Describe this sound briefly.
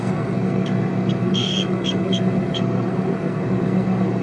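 Steady electrical hum of a TRS-80 Model 16B computer's fan and floppy drive motor running, with a few short buzzes and faint ticks from the floppy drive as it reads the disk directory.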